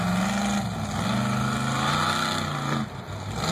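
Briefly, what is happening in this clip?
Mega truck engine running hard under throttle as the truck races down the mud course.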